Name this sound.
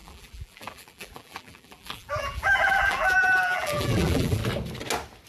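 rooster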